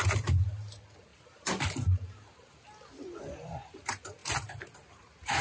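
Dead rainbow trout dumped into a tractor's steel front-loader bucket: two heavy thuds with wet slaps, about a second and one and a half seconds in, then a few lighter knocks and a short rushing noise near the end.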